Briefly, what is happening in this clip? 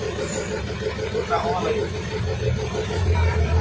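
A motor vehicle engine running with a steady low rumble that swells louder at times, with indistinct voices now and then.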